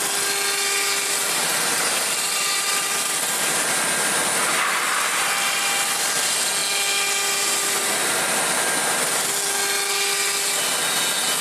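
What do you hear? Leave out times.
CNC router's 9 kW HSD spindle cutting steadily.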